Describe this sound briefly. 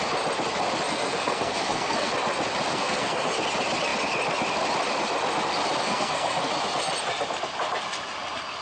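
Express passenger train coaches running past at speed, their wheels clattering over the rails in a loud rush.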